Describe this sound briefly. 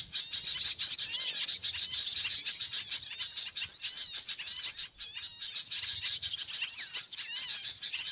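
Dense chorus of many small songbirds, bulbuls and flycatchers, chirping and twittering over one another without pause.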